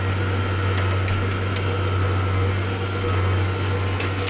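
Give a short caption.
Case IH MX285 tractor's six-cylinder turbo-diesel engine running steadily under load, pulling a land leveller. A high whine slowly falls in pitch, and there are a few sharp clicks.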